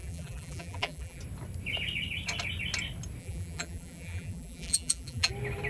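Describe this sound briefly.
3/8-inch drive ratchet clicking as it is worked back and forth to loosen the gearbox filler bolt.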